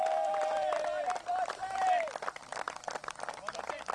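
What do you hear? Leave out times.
A small group of people clapping, with many overlapping voices talking and calling out over it.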